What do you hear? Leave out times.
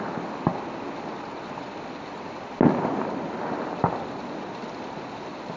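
Fireworks bursting in the sky.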